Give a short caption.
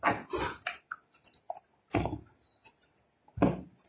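Close-up chewing and wet mouth smacking from eating cooked ripe bananas. There are short, sharp clicks and smacks at irregular intervals, with brief pauses between bites.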